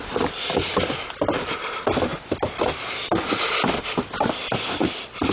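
Footsteps crunching through fresh snow: a quick, irregular run of short crunches, several a second, over a faint hiss.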